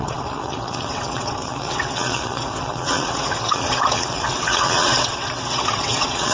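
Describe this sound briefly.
Water poured from a jug into a stainless steel saucepan of dried guajillo and ancho chiles, splashing over the chiles.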